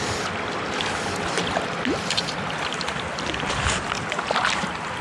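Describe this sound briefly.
A hooked brook trout splashing at the surface of shallow water as it is brought in to shore.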